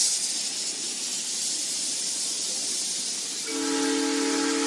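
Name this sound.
steam locomotive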